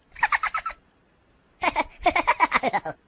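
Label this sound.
cat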